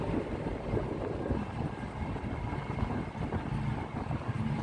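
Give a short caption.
Road vehicle running, heard from on board as it moves: a steady low rumble of engine and road noise.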